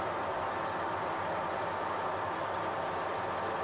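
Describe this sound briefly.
Metal lathe running steadily, with a constant whine from its drive over an even mechanical din, having spun up just before.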